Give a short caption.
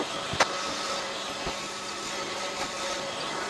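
iRobot Roomba 530 robot vacuum: a short rising tone.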